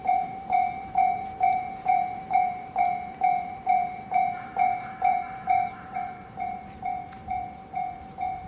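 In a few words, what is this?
crossing bell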